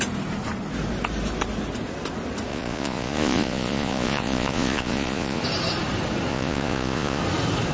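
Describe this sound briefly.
Cleaver chopping coconut and sugar palm fruit on a wooden block: a scattered series of sharp knocks, over steady street traffic noise.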